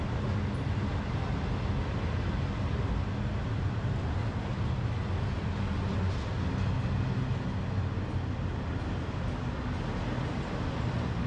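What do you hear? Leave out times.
Freight train of autorack cars rolling slowly past: a steady, loud rumble of steel wheels on the rails.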